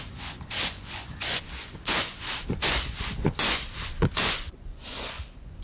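Pearl millet grain sliding and rustling in a woven bamboo winnowing tray as it is shaken and tossed to winnow out the chaff: a run of hissing swishes, about two a second, that stops near the end.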